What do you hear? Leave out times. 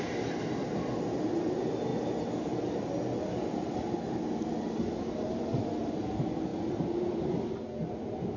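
Electric metro trains at a station platform: the traction motors whine in tones that glide up and down, over the steady rumble of wheels on rails.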